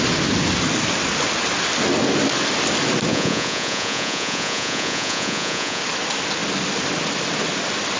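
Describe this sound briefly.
Steady rain during a thunderstorm.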